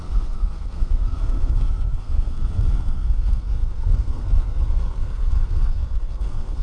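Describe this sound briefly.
Cyrusher XF900 e-bike's electric motor running at pedal assist level 3 and spinning the rear fat-tire wheel.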